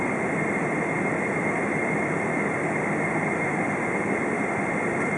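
Steady cabin noise inside a Boeing 777-200 taxiing after landing: the engines at idle and the airflow make an even rush with a thin, steady high whine through it.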